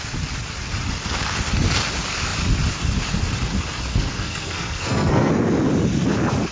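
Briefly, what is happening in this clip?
Wind rushing and buffeting over the microphone during a fast downhill ski run, with the hiss and scrape of skis on packed snow. The rush swells and eases several times.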